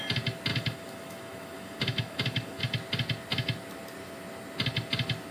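Video slot machine ticking rapidly as its reels spin, about seven ticks a second, in three short runs under a second each, over a faint steady hum.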